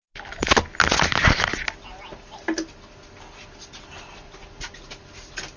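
Rustling and scraping of a phone handled against its microphone, loud for about a second and a half near the start, then a quiet room with a faint steady hum.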